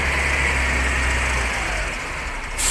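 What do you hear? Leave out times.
A loaded dump truck's diesel engine idling steadily.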